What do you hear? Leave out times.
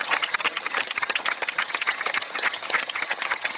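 Crowd of spectators applauding, many hands clapping at once.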